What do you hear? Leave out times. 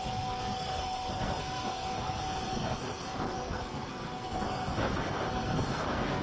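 Blade 300 CFX electric RC helicopter hovering in gusty wind, its motor and rotor giving a steady whine over heavy wind noise on the microphone.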